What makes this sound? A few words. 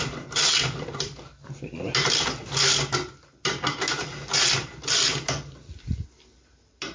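valve spring compressor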